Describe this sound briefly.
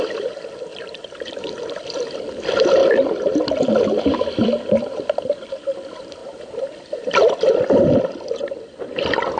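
Muffled water sloshing and gurgling picked up by a camera held underwater in shallow sea, over a steady hum.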